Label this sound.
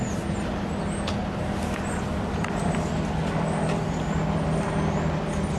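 engine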